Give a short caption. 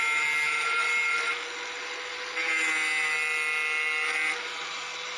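Corded angle grinder sharpening a dull steel lawn mower blade. The motor whines steadily throughout, and the sound gets louder and harsher whenever the disc bites the edge.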